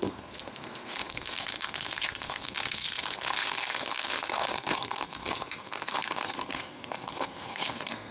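Foil wrapper of a football trading card pack crinkling and tearing as it is opened by hand, after a single light click under half a second in. The crackling starts about a second in and dies away shortly before the end.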